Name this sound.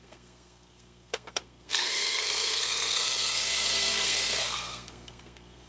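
power screwdriver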